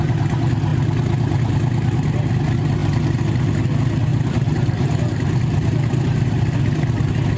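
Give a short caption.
Drag race cars' engines idling in a loud, steady drone.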